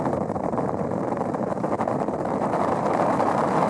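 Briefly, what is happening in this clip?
Straight-piped 2005 Nissan 350Z's 3.5-litre V6, piped straight from the stock manifolds, running at a steady highway cruise over heavy road and wind noise.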